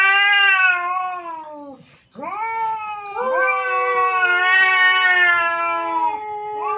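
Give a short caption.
Domestic tomcats caterwauling in a standoff over a female: long, wavering yowls that rise and fall in pitch, following one another almost without pause.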